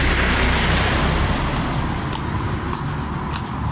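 Heavy lorry passing close by and pulling away, its low engine rumble and tyre noise easing off over the seconds, with other road traffic behind. A few faint clicks come in the second half.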